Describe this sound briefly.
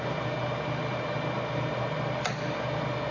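Dashin Champion 1550 metal lathe running with its 5.5 kW motor and headstock gearing making a steady hum, with five sharp clicks from the carriage controls being worked.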